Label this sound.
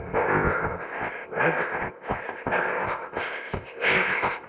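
breathing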